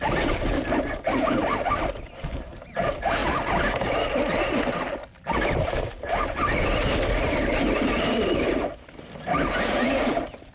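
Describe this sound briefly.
Traxxas Rustler 4x4 RC car's electric motor and gear drivetrain whining, heard from a camera on the car.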